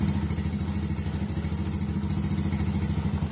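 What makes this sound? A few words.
scooter engine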